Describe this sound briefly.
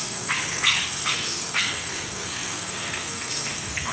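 Amazon rainforest ambience.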